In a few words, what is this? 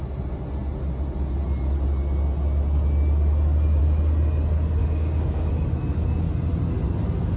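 aircraft engine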